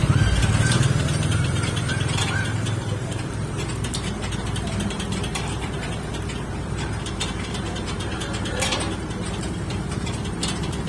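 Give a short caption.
Chain-driven rotisserie turning a spit over a charcoal grill: the drive runs with a steady low hum and scattered mechanical clicks and ticks.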